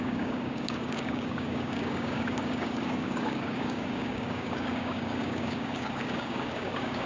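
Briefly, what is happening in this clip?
Waves rolling in and washing over the rocks at the water's edge.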